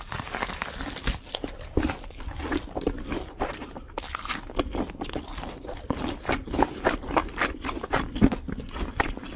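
A person eating crunchy food: a quick, irregular run of crisp bites and chewing crunches.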